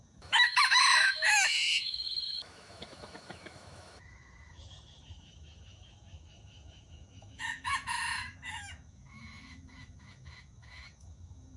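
A rooster crows loudly about half a second in, one crow lasting about two seconds. A second, fainter crow comes past the middle, followed by a run of short repeated notes.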